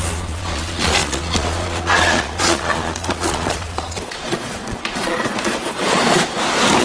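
Cardboard packaging rustling and scraping as a white inner box is worked out of a cardboard shipping box, in irregular strokes with the loudest scrape near the end.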